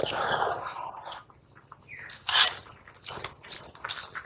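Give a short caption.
Shredded raw cabbage being stirred with a steel spoon in a stainless steel bowl: crisp crunching and rustling in irregular bursts, with the spoon clinking against the metal bowl a few times.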